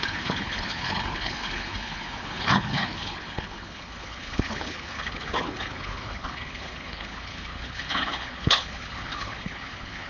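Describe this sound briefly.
Diesel engines of a JCB backhoe loader and farm tractors running in a steady low drone.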